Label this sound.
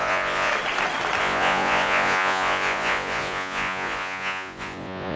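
applause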